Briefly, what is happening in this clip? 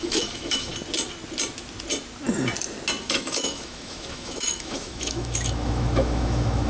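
Steel hand tools and parts clinking and knocking as bolts on a drive bracket are fitted and tightened with a wrench.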